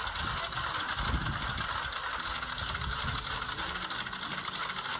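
Hand-cranked winnowing mill running steadily as grain is poured into its hopper, with some low knocks between about one and three seconds in. It is heard through a video display's speaker.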